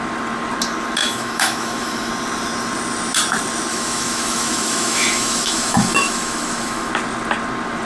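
A few sharp metal clinks as a stainless steel bowl knocks against the rim of a frying pan while diced tomato is tipped and scraped in, the loudest about a third of the way through. A faint steady hum runs underneath.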